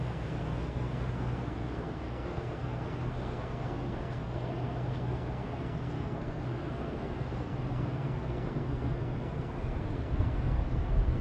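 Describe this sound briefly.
Motorboat engines droning steadily as boats pass, over the wash of water and wind on the microphone.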